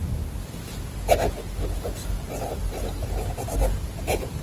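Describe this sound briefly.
Fine steel nib of a Kaweco Sport fountain pen writing a sentence on Rhodia dot-grid paper: faint, short scratching strokes in quick succession, the nib gliding smoothly over the paper.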